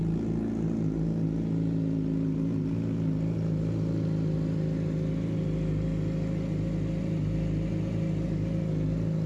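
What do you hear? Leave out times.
Yamaha R6 sport bike's 599 cc inline-four engine idling steadily during a sound test.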